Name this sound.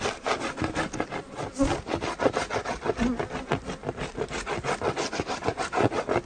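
hive tool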